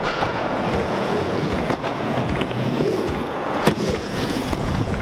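Skateboard wheels rolling on plywood ramps, a continuous rough rumble, with sharp clacks of the board about two seconds in and again about four seconds in.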